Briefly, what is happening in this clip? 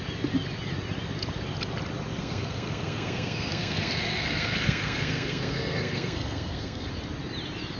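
Birds chirping and calling over a steady low outdoor background noise, with a few short sharp knocks.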